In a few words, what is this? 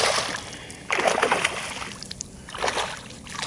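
fish splashing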